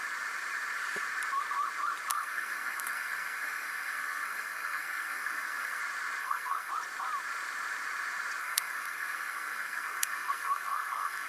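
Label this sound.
frogs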